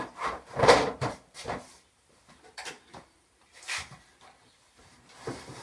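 Plastic fodder trays and their lids knocking and scraping against each other and the wooden shelving as they are worked loose and handled, a string of irregular clacks with the loudest about half a second in.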